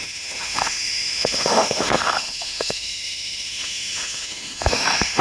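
Night insect chorus: a steady high-pitched drone of insects, with irregular footsteps and rustling close by, a sharp click about two seconds in, and louder rustling near the end.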